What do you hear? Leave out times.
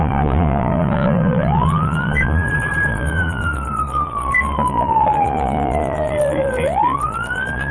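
Emergency-vehicle siren in wail mode, each cycle climbing quickly.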